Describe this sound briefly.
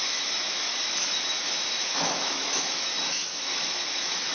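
Steady hum of winery machinery running.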